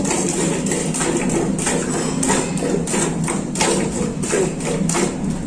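Hand milking: rhythmic squirts of milk from the cow's teats into a steel bucket, about two to three hissing strikes a second as the hands alternate.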